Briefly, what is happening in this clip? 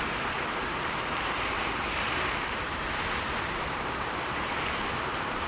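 Steady rainfall, a faint, even hiss of rain with no thunder.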